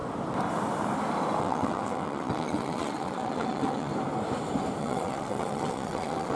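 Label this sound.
road traffic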